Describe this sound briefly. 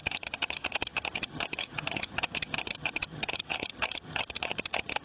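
Rapid, continuous finger tapping on a smartphone and its case, held right up against the ear of a binaural microphone.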